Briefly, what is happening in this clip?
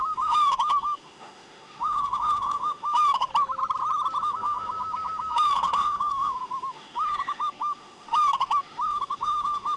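Zebra dove (perkutut) with a big voice, singing.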